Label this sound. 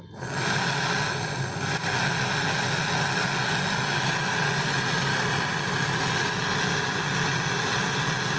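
brazing torch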